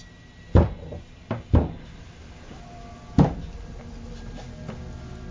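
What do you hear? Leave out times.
Knocking.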